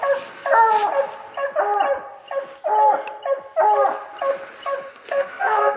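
Two Treeing Walker coonhounds barking over and over, about one drawn-out bark every second or less, their voices at times overlapping: hounds treed on a raccoon.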